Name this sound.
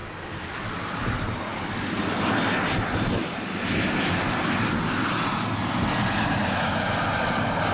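jet airliner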